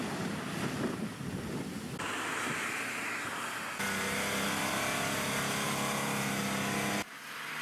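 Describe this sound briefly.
4x4 off-road vehicle engines under load, driving through water and mud, with water splashing and wind on the microphone. The sound changes abruptly several times as one short clip cuts to the next, and in the later stretches an engine holds steady revs.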